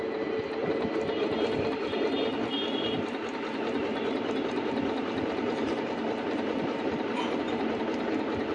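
Singer C5605 computerised sewing machine running steadily, stitching a straight seam through a piece of fabric.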